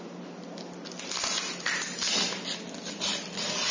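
Brown paper parcel wrapping being torn open and crumpled by hand: a run of irregular crackling rustles that starts about a second in.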